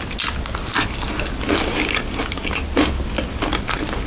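Someone chewing a twigim soboro, a deep-fried streusel bun filled with red bean paste: its crisp crumb coating gives faint, irregular crunches.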